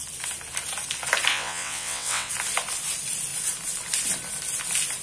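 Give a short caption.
Dry red dirt crumbled by hand: soft, irregular crunching and crackling as molded lumps break apart and the loose soil sifts through the fingers.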